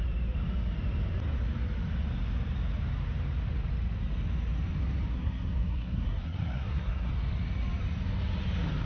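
A Harley-Davidson Tri Glide Ultra trike's big-twin V-twin engine running while the trike rolls slowly. It makes a steady, loud low rumble.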